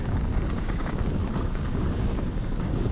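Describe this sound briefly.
Mountain bike riding fast down a dirt trail: a steady rush of wind on the microphone over the rumble of tyres on the dirt, with occasional knocks from the bike over bumps.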